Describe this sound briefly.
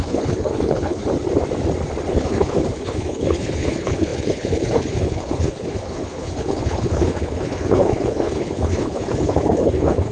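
Near-gale wind gusting and buffeting the microphone, with surf breaking on a sandy beach underneath.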